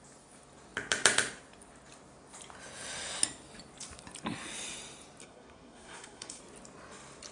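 A spoon clinking against a small glass chutney bowl and ceramic plates, with a quick run of clinks about half a second in, then softer scattered taps and scrapes.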